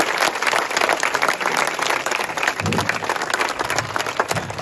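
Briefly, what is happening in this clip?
A crowd of students applauding, many hands clapping at once in a dense, irregular patter.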